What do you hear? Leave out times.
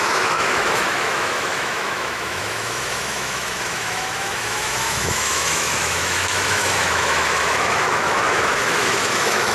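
Road traffic: vehicles passing one after another, each swelling and fading, over the low hum of engines.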